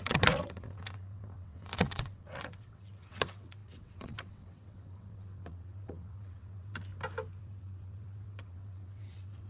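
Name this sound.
kayak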